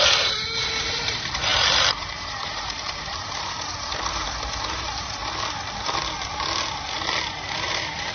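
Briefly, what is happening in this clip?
Electric motors and plastic gearboxes of a Huina RC excavator whirring as it drags a chain of RC dump trucks over gravel. The whine comes in three throttle bursts that start and stop sharply.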